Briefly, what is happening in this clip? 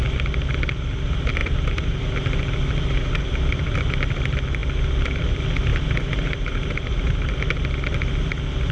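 Helicopter in level flight: steady engine, transmission and rotor noise with a deep rumble and a few constant tones, unchanging in pitch.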